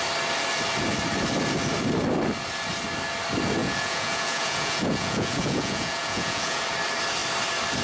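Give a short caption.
Steady loud hiss and rumble from a steam train.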